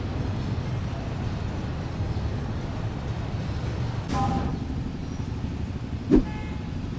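Steady hum of busy city street traffic from passing cars, motorcycles and trucks, with a short vehicle horn toot about four and a half seconds in. A couple of seconds later comes a brief, louder sharp knock with a short tone, the loudest moment.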